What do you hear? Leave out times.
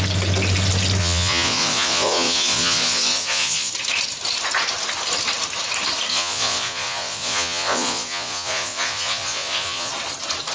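Hot oil sizzling steadily as gram-flour-battered green chillies deep-fry in a wok, with a few sharp clicks of the metal slotted skimmer against the pan.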